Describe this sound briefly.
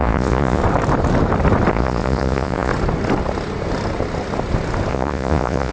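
Wind buffeting the microphone of a moving motorbike, a steady low rumble mixed with engine and road noise.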